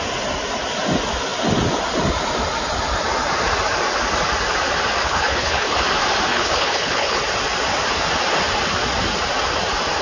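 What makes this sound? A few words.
ocean waves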